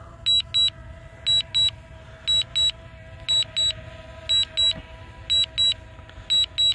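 Controller alert sounding short, high double beeps about once a second, the alarm that the drone is on return-to-home. Under the beeps, a faint steady hum from the original DJI Mavic Air's propellers overhead.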